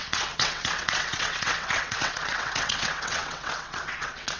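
Audience applauding: a few scattered claps build into steady applause, which dies away shortly before the end.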